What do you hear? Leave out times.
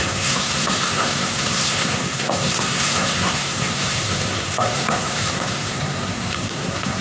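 Chopped onions sizzling as they fry in oil in an aluminium pot, being browned.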